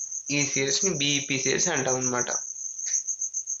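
A steady high-pitched cricket trill, pulsing quickly and evenly, under a man talking for about two seconds.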